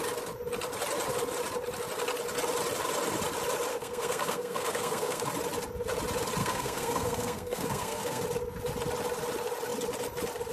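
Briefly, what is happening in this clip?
Electric wood lathe starting up.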